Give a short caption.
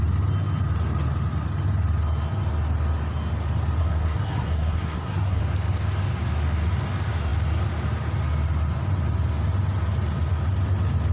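A steady low rumble, with a few faint light clicks now and then.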